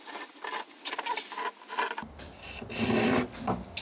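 Chalk scraping across a blackboard as a trammel on a wooden stick swings out an arc, with small clicks and rubs of the trammel heads on the stick. The loudest scrape comes about three seconds in.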